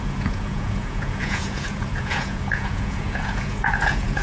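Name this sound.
spoon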